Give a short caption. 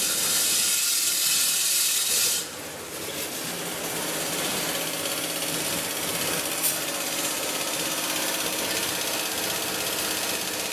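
Wire-processing factory machinery running steadily, a loud continuous din.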